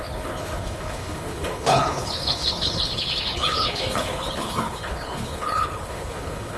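A single metal clank about one and a half seconds in as the door of a sheet-metal wood stove is opened. After it a bird sings a rapid run of repeated chirps that falls in pitch, with other scattered bird calls around it.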